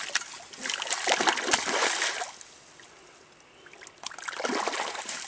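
A large hooked trout splashing and thrashing in shallow water at the bank as it is landed by hand. There are two bursts of splashing, the first about a second in and the second near the end.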